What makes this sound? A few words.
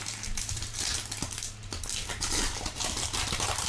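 foil wrapper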